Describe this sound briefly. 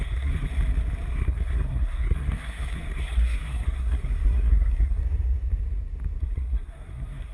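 Wind rumbling over a GoPro's microphone during a downhill ski run, with the hiss of skis sliding over packed groomed snow.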